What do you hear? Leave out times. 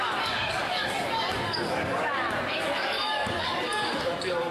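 A basketball being dribbled on a hardwood gym floor amid voices and shouts from players and spectators.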